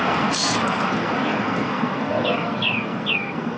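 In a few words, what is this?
bird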